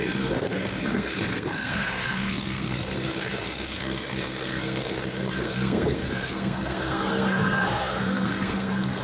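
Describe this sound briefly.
Mustang 310 mini skid steer's engine running steadily as the machine drives and pushes snow with its tractor-tire pusher, swelling briefly a couple of times.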